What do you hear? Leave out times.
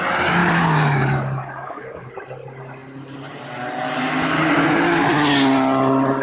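Rally cars passing at speed on a tarmac stage, engines at full throttle.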